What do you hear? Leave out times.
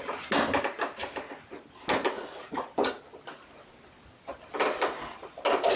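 Hard plastic knocks and clatters as a white plastic weighing tray is lifted, handled and set down.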